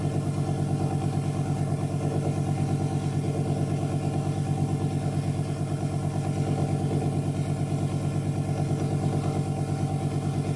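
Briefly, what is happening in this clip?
Motor-driven rotor of neodymium magnets spinning at a steady high speed, a constant even hum with a fast flutter that does not change pitch.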